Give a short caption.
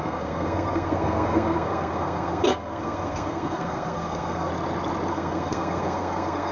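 Land Rover Discovery's engine running steadily at low speed as it crawls over a rocky off-road track.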